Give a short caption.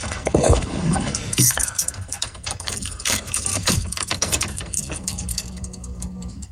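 Car keys jangling and clicking among small knocks and rattles as someone climbs into a box-body Chevrolet Caprice and works the key into the ignition.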